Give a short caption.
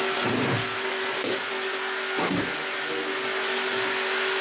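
Steady machine hum with four separate knocks or clatters.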